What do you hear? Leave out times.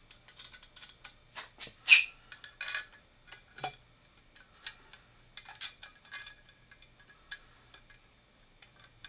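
Irregular light clinks and knocks of metal on metal as a cast aluminium motor-mount bracket and its bolts are handled and fitted against a Ford 5.4 engine block.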